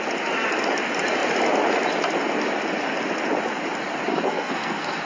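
Steady, even street noise heard on the move while riding along a city bike lane: rolling and traffic noise with no distinct events.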